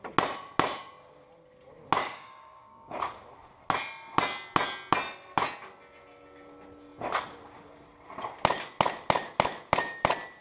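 Bullets striking steel targets in a string of rapid shots: each hit a sharp clang with a brief ringing tone, several a second, with short pauses between strings.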